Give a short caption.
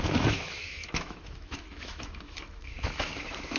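Mountain bikes riding down a dry, dusty dirt trail: tyres rolling and scrabbling on loose dirt, with sharp knocks and rattles of chain and frame over bumps.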